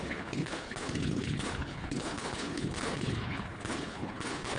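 Fireworks display: aerial shells going off overhead in a rapid, irregular string of bangs and sharp cracks, with crackling in between.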